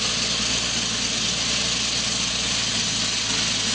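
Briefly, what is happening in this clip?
Walk-behind concrete slab saw running steadily on wet pavement: a constant low engine drone under a loud, even hiss.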